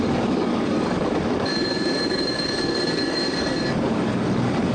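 V-22 Osprey tiltrotor's engines and proprotors running loud and steady, heard from inside the cabin during a landing. A thin high whine comes in about two seconds in and drops out about four seconds in.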